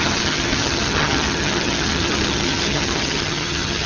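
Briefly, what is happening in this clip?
Rail-grinding train URR-112-5A working the track: a steady loud hiss of grinding stones on the rails over a low rumble, slowly easing as the train moves away.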